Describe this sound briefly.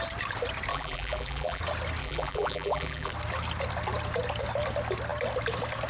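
Water trickling and bubbling.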